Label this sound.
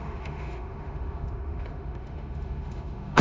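car door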